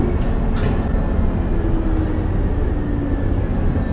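MAN A22 Euro 6 city bus with a Voith automatic gearbox, heard from inside the passenger saloon while under way: a steady low engine and road rumble, with a short rattle a little under a second in.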